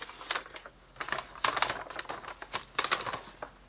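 Parchment-style paper rustling and crackling irregularly as a sheet is lifted out and unfolded, dying away near the end.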